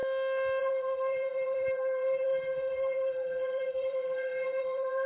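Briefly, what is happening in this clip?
American Signal T-128 rotating outdoor warning siren sounding its steady alert signal: one loud, unbroken tone held at a constant pitch.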